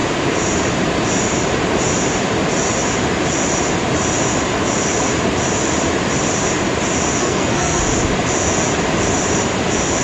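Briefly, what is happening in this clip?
Steady rushing of a muddy river flowing past, a constant even noise without breaks.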